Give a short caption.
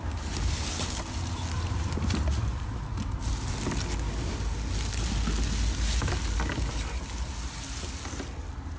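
Dry straw bedding rustling and crackling as a hand and a rabbit stir through it, with many small irregular crackles.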